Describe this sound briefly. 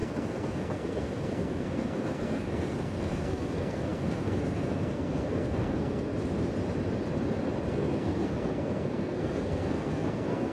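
Covered hopper cars of a freight grain train rolling across a steel trestle bridge: a steady rumble with wheel clatter.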